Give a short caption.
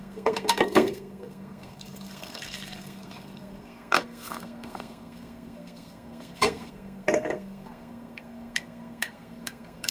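Drink preparation behind a cafe counter: a run of small clicks and clinks of cups, lids and utensils, with liquid being poured.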